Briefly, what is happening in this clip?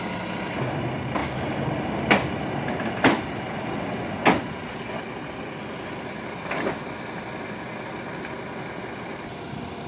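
A delivery truck and its truck-mounted forklift running steadily.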